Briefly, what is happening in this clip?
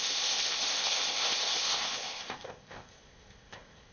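Work on a car's air intake duct: scattered clicks and knocks of a hose clamp and plastic parts being handled.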